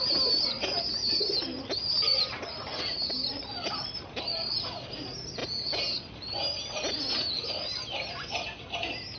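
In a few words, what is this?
pigeon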